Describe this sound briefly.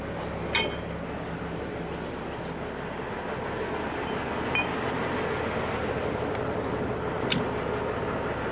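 Heavy-duty tow truck's diesel engine running steadily.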